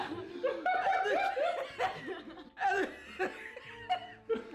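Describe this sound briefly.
Several people laughing together in repeated bursts, with a couple of short breaks.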